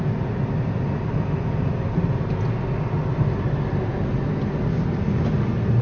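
Steady low hum of a car's engine and road noise heard from inside the cabin, with a few faint ticks in the second half.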